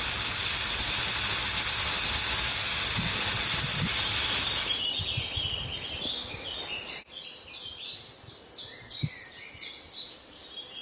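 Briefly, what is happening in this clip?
Birds chirp throughout.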